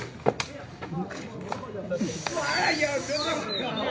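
Three sharp knocks of a sepak takraw ball being kicked, all within the first second, followed by players' voices calling out.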